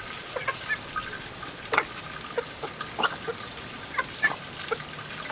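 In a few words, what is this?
chicken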